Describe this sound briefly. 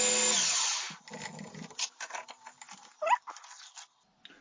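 Metal lathe running with a steady whine from its drive.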